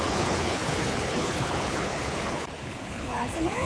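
Sea surf breaking and washing over rocks below a cliff, a continuous rushing noise. About two-thirds of the way through it cuts to a quieter stretch of surf with a few brief high gliding voice-like calls.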